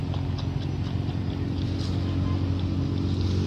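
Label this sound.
engine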